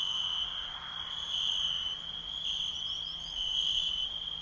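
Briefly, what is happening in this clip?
A night chorus of crickets chirping steadily and without a break, a high, evenly pulsing trill.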